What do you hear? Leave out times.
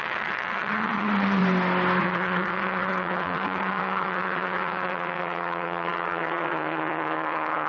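Opel Calibra driving fast along a wet road towards the listener, its engine note over a steady hiss of tyres on wet tarmac.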